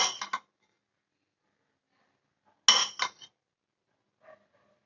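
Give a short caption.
A metal spoon clinks and scrapes against a ceramic bowl and mug as boiled sweet corn kernels are spooned from one into the other.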